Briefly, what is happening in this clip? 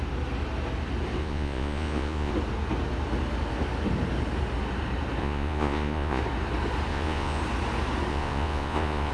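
A train moving slowly through the station, a steady low rumble that gradually grows louder.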